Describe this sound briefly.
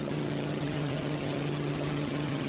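New Land Rover Defender driving slowly along a muddy dirt track, its engine running steadily.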